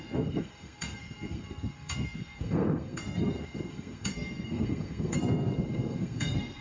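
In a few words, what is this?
crossing bell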